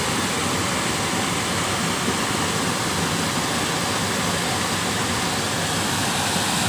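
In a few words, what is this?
waterfall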